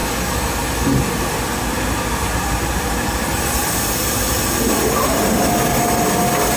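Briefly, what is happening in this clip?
Thermwood 5-axis CNC router running: a steady mechanical hiss with several steady whining tones.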